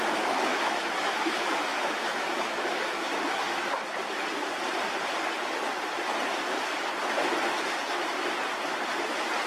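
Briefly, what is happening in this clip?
Steady, even rushing noise like flowing water, with no distinct events.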